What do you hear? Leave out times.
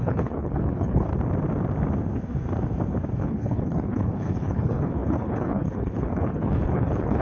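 Loud, steady wind buffeting the microphone of a camera carried along a road in a moving vehicle, with low rumbling road and vehicle noise underneath.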